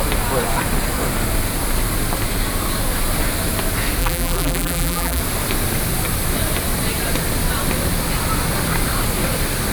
Walking through the stationFrom the train station hall, To MRT station platform
Please turn up the volume a little
Binaural recordings, Sony PCM D100 + Soundman OKM II
Banqiao District, New Taipei City, Taiwan, 1 March, 17:00